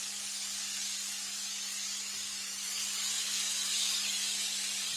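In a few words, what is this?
sizzling meat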